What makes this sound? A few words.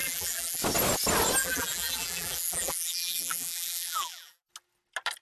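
cut-off tool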